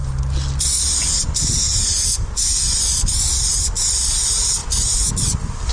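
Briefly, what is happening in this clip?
Aerosol spray-paint can hissing in long bursts, cut by many short breaks, as the fill colour of a graffiti piece is sprayed in.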